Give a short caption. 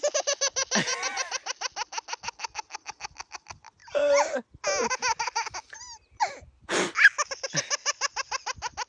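A baby's belly laughter.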